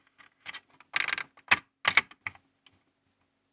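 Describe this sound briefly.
LEGO Technic plastic parts clicking, clattering and snapping as they are handled and fitted together, in separate bursts of taps with short quiet gaps between them.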